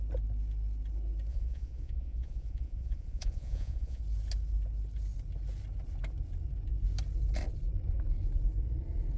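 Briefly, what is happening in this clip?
2009 Toyota Prius hybrid on a road test, heard from inside the car.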